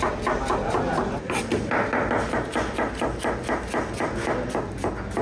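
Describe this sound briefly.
Chef's knife dicing onion on a plastic cutting board.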